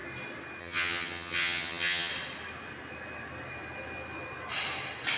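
Steady workshop machinery hum with a faint high whine. It is broken by sudden bursts of hiss that fade within a fraction of a second: three about half a second apart a second in, and two more near the end.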